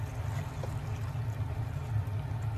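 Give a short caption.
Fresh madake bamboo shoots frying in hot sesame oil in a frying pan: a steady sizzle with small pops.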